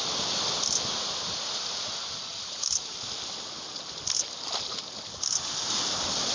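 Ocean surf breaking and washing up the beach in a steady rush, with several short high-pitched chirps spaced a second or two apart.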